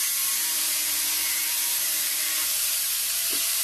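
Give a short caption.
Handheld electric grinder with a cutting disc trimming the rough edge off a fiberglass helmet shell.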